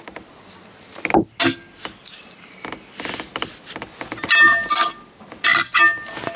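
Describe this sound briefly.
Metal camping cookware being handled.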